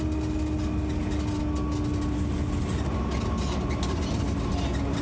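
Bus diesel engine running under way, heard from on board: a steady low rumble with a steady whine over it that drops slightly in pitch, and a few light rattles around the middle.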